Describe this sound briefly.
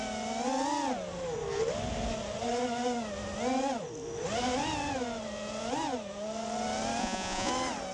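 Whine of a 210-size FPV racing quad's four T-Motor F40 V2 2300KV brushless motors and Dal Cyclone propellers, heard from the onboard camera.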